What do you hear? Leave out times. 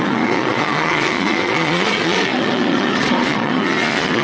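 Motorcycle engines revving, their pitch repeatedly rising and falling, mixed with tyre squeal.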